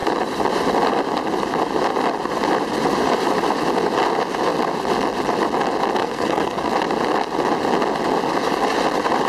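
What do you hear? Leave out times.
Three-wheeled motorcycle's engine running steadily on the move, mixed with wind and road noise.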